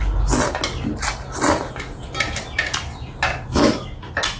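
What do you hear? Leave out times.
Close-up slurping and chewing of instant noodles in irregular short bursts, with a few louder slurps.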